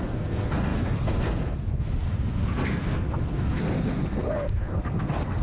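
Wind buffeting a helmet-mounted GoPro's microphone during a downhill ski run, with the skis hissing and scraping through breakable crust snow in a string of short rasps.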